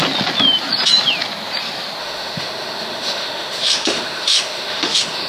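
A few sharp clicks and knocks from a backyard trampoline's springs and mat as someone walks across it with a basketball, with two short high chirps about half a second in.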